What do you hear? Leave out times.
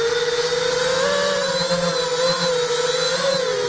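ZMR hexacopter's six brushless motors and propellers whining in flight. The pitch rises and falls as the throttle changes.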